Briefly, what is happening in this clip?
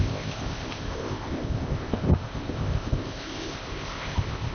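Continuous roar of surf and wind where lava pours into the sea and boils off as steam, with low rumbling and scattered thumps and wind buffeting the microphone.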